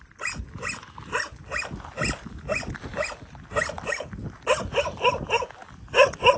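A dog barking in a rapid series of short barks, about three a second, getting louder near the end.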